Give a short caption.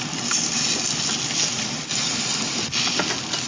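Syrniki (cottage cheese pancakes) sizzling as they fry in hot oil in a frying pan, with a few short knocks of the spatula turning them.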